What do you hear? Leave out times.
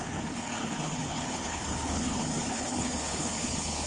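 Class 165 Turbo diesel multiple unit pulling out and accelerating past on its underfloor diesel engines.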